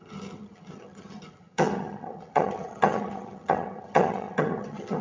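A run of sharp knocks starting about two seconds in, each with a short ringing decay, at about two a second and unevenly spaced.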